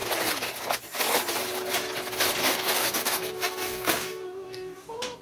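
Handling noise of sneakers and a cardboard shoebox: light rustles and taps over a faint steady hum, with a short pitched sound near the end.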